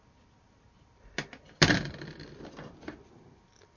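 A sharp click, then a louder knock with a short clatter that dies away over about a second, and a last small click, in a quiet small room.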